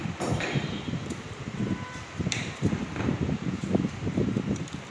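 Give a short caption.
Enamelled copper winding wire being handled and pressed into the slots of a pump motor's stator: irregular rustling and scraping of wire on the slot insulation, with small clicks and knocks.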